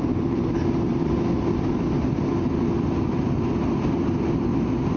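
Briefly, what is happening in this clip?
Cabin noise of an Airbus A319 on approach, heard from a window seat over the wing: a steady low roar of the jet engines and rushing air, with an even hum.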